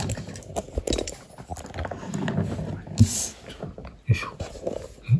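Handling noise from a printed paper sticker sheet being moved about and slid across a wooden tabletop: rustling and scraping, a brief sliding hiss past the middle, and a few soft knocks.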